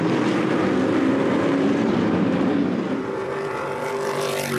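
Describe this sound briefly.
Several Stadium Super Trucks' V8 engines racing, the engine notes rising and falling in pitch as the drivers accelerate, shift and lift, with several trucks overlapping.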